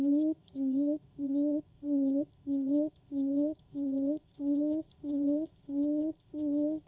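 Field quail lure call, a steady run of low hoots at about two a second, repeated with machine-like regularity like a looped recording played to draw quail to the trap. Faint, rapid high chirps run above it.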